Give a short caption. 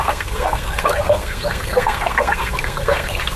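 Water gently lapping and trickling at the water's edge: a continuous patter of many small gurgles and splashes.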